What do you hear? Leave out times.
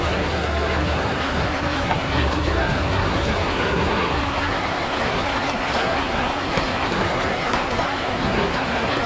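Steady rain falling.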